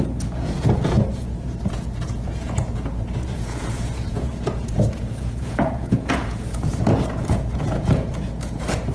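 Hands handling parts around a small generator engine: scattered light knocks and clicks of plastic and metal with cloth rustle, busiest in the middle. A steady low hum runs underneath.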